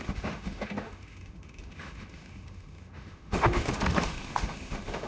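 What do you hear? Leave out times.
Electric mountain bike rolling over a rocky trail strewn with dry leaves: tyres crunching and crackling over leaves and stones, growing louder in a few swells as the bike comes close.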